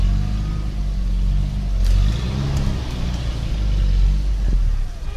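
Opel Frontera A Sport's engine running under load as the 4x4 drives slowly over rough off-road ground, the revs rising and falling a couple of times around the middle.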